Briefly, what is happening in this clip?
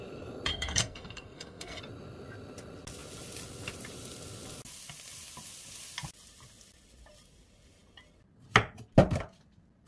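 A chef's knife chopping on a wooden cutting board as carrot is cut into thin matchsticks.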